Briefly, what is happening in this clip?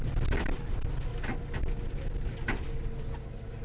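Mercedes-Benz Citaro city bus's diesel engine idling: a steady low rumble with a steady whine above it, and four sharp knocks along the way.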